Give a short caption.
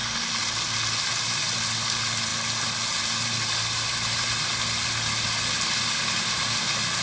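Fountain jets hissing and splashing steadily.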